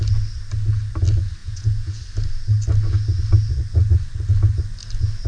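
Car cabin noise picked up by a dashcam: an uneven low rumble that swells and fades, with many small rattles and clicks over it.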